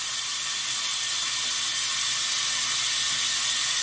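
A steady, even hiss with no clear events in it.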